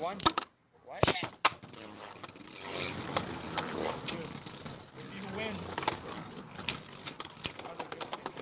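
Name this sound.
toy top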